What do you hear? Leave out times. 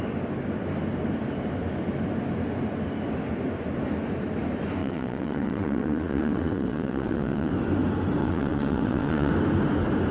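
Inside a Siemens R160B subway car running through a tunnel.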